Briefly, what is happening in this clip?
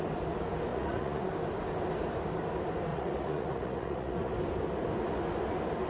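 R68A subway train running at speed through a tunnel, heard from inside the rear car: steady wheel-on-rail noise.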